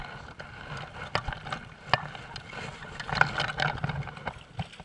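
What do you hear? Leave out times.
Water splashing and sloshing, broken by scattered sharp knocks and scrapes, as a hooked trout thrashes at the surface and is brought to a wooden landing net.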